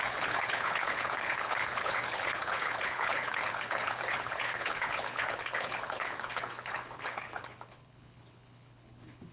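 Audience applauding, the clapping thinning and dying away about eight seconds in.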